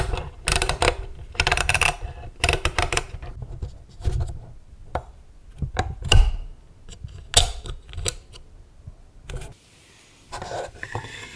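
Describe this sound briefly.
Shutter lever of a Kodak Baby Brownie box camera being worked over and over: sharp clicks, some with a short metallic ring, mixed with knocks from handling the camera.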